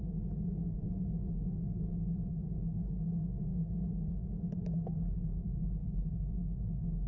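Steady low rumble of wind and road noise on a camera carried while riding a road bike. About four and a half seconds in there are two or three brief, sharp clicks.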